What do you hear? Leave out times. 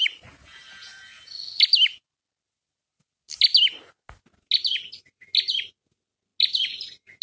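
Small caged decoy bird (Vietnamese 'sâu đỏ') calling over and over.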